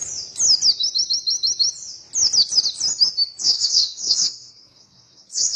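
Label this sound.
white-eye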